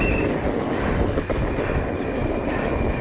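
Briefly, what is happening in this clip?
Steady loud rush of wind and rattle from a downhill mountain bike descending at speed.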